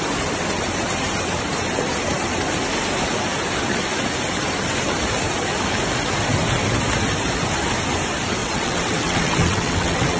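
Fast-flowing floodwater rushing down a street, a loud steady wash of noise that cuts off abruptly near the end.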